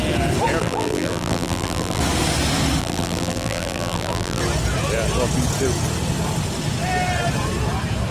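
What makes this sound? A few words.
car engine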